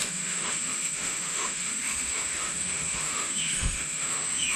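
Insects buzzing steadily in a high continuous drone. A dull low thump comes about four seconds in, and two brief falling chirps are heard near the end.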